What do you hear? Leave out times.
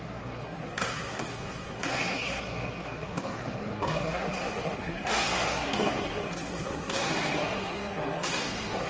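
Badminton rally.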